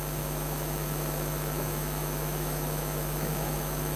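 Steady low electrical mains hum with a faint hiss from the hall's microphone and sound system, with no speech: room tone.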